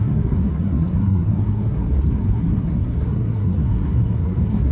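Airliner cabin noise during the landing approach: a steady, even low rumble of engines and airflow heard from inside the cabin.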